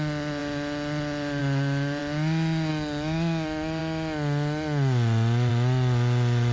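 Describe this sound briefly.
Large Stihl Magnum chainsaw running at full throttle as it cuts through a big maple log.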